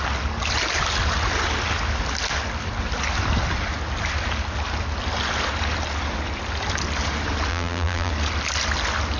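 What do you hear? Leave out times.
Choppy water lapping, with a steady low rumble underneath and a few louder splashes.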